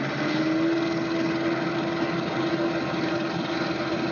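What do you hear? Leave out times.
Small outboard motor idling steadily with the boat in the water.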